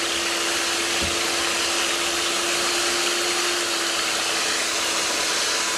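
Electric hand mixer running at its lowest speed in a thin, runny batter: a faint, steady whir and hiss. A faint hum in it fades out about three and a half seconds in.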